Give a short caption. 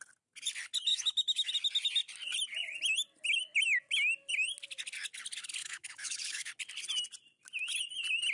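Silver-eared mesia singing.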